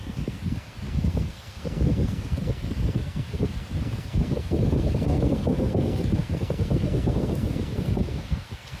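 Wind buffeting the microphone: an uneven, gusting low rumble that swells and dips, heaviest in the second half.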